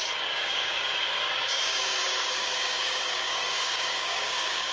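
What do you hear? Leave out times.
A workshop power tool running steadily, a constant tone over a hiss, as it cuts a thick piece of river cane down into a flute block.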